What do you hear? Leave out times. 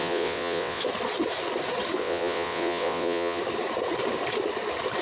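A soot-blackened metal cooking pot being scoured by hand with a wad of grass and leaves.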